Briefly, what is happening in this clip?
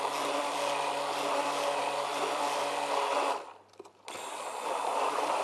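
Hand-held immersion blender running in a plastic jug, puréeing mango with sugar into a thick purée: a steady motor whine.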